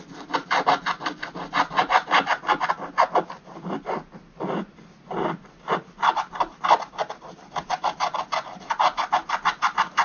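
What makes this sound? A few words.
scratch art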